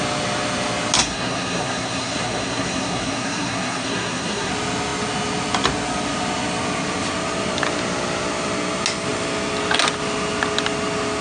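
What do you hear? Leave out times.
Lodge & Shipley metal lathe.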